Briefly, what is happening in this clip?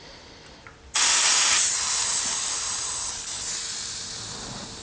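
Air hissing out of the valve of a 29-inch, 2.5-inch-wide bicycle tire as it is let down.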